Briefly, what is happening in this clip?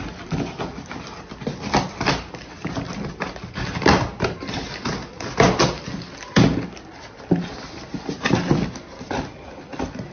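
Cardboard parcel box being cut open with scissors and handled: an irregular run of snips, rustles and knocks as packing tape is cut and the box flaps are pulled open.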